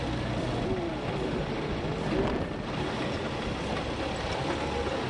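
A vehicle driving down over soft sand dunes: engine and body noise as a loud, rough, unbroken rumble.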